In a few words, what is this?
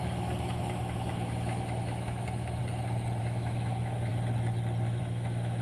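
combine harvester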